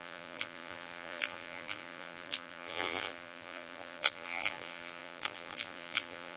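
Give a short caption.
Eating sounds close to the microphone: many short, wet clicks of chewing and lip-smacking, and a few longer slurping noises. Under them runs a steady buzz of insects.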